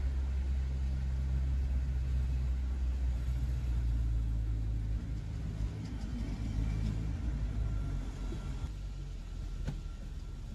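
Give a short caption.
Car engine and tyre noise heard from inside a moving car: a steady low rumble.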